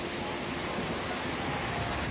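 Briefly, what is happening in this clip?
Surf washing onto a sandy beach, with wind buffeting the microphone in gusts.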